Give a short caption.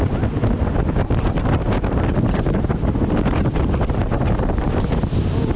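Steady heavy wind buffeting the microphone of a speeding jet boat, over the rush of river water and the boat's engine.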